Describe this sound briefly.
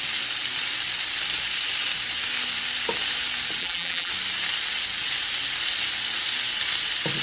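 Chicken pieces sizzling in a frying pan while being stirred with a wooden spatula.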